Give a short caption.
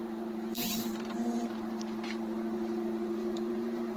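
A steady low hum.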